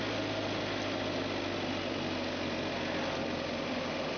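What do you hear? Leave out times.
BMW GS Adventure motorcycle engine running at road speed, with wind and road noise over it. The engine note drifts gently up and down as the speed changes.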